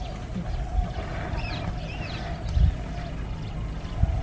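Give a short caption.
Outdoor ambience with a few short bird chirps and a steady faint hum.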